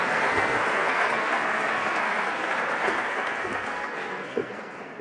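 Audience applauding, a dense steady clapping that slowly dies away toward the end.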